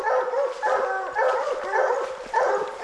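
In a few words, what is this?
dog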